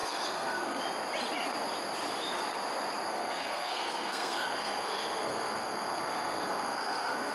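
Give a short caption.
Steady high-pitched insect chorus of several unbroken tones over an even background noise, with faint short chirps scattered through.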